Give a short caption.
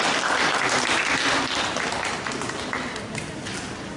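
Audience applause that swells right away.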